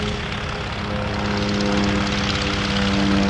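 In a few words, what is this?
propeller aircraft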